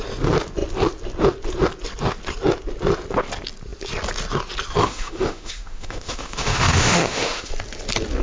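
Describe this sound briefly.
Close-miked biting and chewing of frozen chunks coated in green powder.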